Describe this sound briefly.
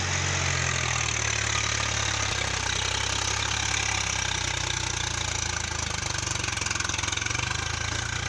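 Tractor diesel engine running steadily as it ploughs a flooded paddy field on iron cage wheels.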